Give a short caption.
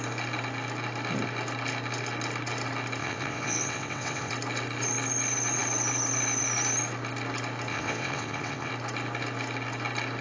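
Metal lathe running steadily while a twist drill in the tailstock bores into a spinning pot-metal carburetor part.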